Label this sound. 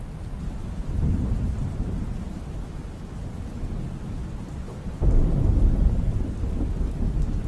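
thunderstorm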